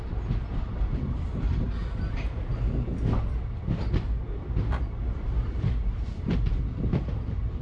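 Passenger train coach rolling into a terminus station, heard from the coach doorway: a steady low rumble with the wheels knocking over rail joints at irregular intervals.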